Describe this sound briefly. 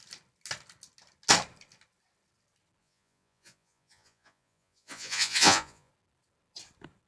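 Clear plastic toy packaging crinkling, clicking and snapping as it is cut and pried open with scissors, in irregular bursts.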